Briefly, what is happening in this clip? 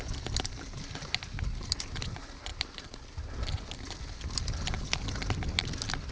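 Yeti SB6 mountain bike riding over a dirt trail covered in dry leaves. Wind rumbles on the microphone over the tyre noise, with frequent small clicks and rattles.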